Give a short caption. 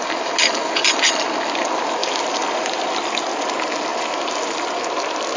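Water heating in a metal camping pot on a gas canister stove.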